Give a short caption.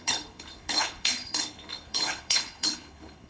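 A metal spoon scraping and clinking against a metal kadai as cashews are stirred in ghee.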